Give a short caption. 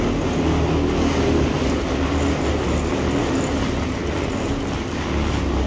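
Loud, steady rushing drone of machinery at a parked airliner's jet bridge, with a low hum.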